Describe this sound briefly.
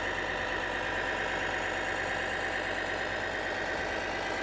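RC model trucks and construction machines running, with a pitched motor sound rising and falling.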